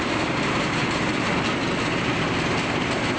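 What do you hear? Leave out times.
Honda GX single-cylinder petrol engine running steadily, driving a corn sheller's spiked drum round through a V-belt, with the drum spinning empty.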